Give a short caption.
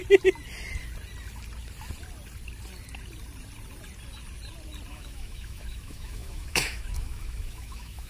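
Water trickling steadily through a cut in a mud bank into the mouth of a mesh fish trap.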